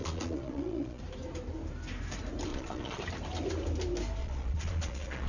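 Domestic pigeons cooing at intervals, with short splashes and clicks from a pigeon being dipped in a plastic bucket of water.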